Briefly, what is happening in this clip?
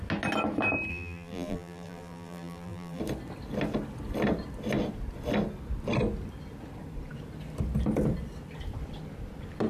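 Metal clinks and knocks of a wrench and loose parts as an anchor windlass's top cap and drum are taken off.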